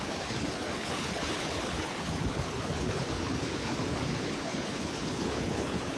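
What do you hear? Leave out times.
Sea surf washing in over rocks at the water's edge, with wind rumbling on the microphone.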